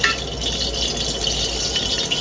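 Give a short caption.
Hot oil sizzling in a steel wok over a steady low burner rumble.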